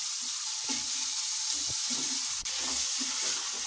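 Chopped tomatoes and spices sizzling in hot oil in a pan, stirred with a wooden spatula. A steady sizzle runs under repeated scraping strokes of the spatula against the pan.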